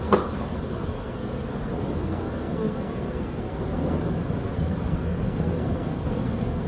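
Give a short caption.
Honeybees buzzing steadily from a swarm caught in a trap box as it is opened.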